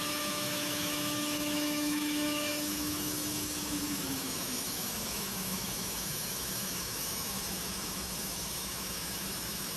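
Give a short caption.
Acctek AKM1325C automatic-tool-change CNC router cutting a wood panel: a steady, high spindle whine over a loud hiss of cutting.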